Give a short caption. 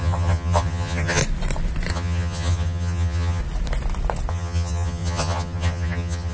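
Cats crunching dry kibble from a shared tray: a scatter of small, irregular crunches and clicks as they chew and pick up the pieces.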